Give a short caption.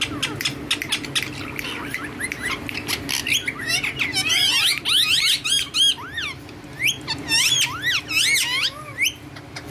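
Indian ringneck parakeets calling: a fast run of short, sharp chirps.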